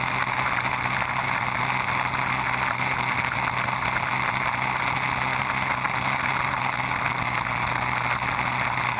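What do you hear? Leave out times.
Midnight Miss race boat's engine running hard at speed, under the steady rush of water spray thrown off behind the boat.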